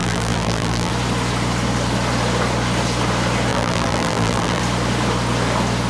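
Aquarium pump and filter running: a steady low hum with constant water bubbling and trickling over it.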